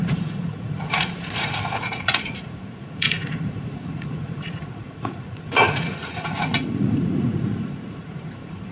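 Light taps and clinks on a ceramic plate as chopped almonds and grated coconut are sprinkled over by hand, with soft rustling about a second in and the sharpest clink near the six-second mark.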